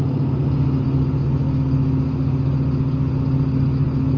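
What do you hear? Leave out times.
Idling engine, a steady low hum that holds one even pitch.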